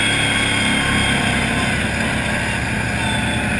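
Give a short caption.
Arctic Cat 500 ATV engine running as it is ridden through tall grass and reeds.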